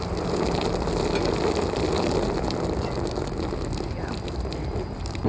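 Hot pasta water pouring from a metal container through a steel strainer and splashing onto the ground, a steady hissing splash that eases a little toward the end. Near the end there is one brief, loud knock.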